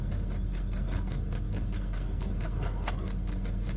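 Computer mouse button clicked rapidly and evenly, a run of faint clicks about six a second, shift-clicking faces one after another to select them.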